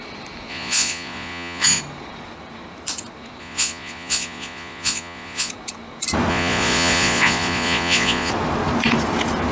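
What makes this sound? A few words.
wooden spoon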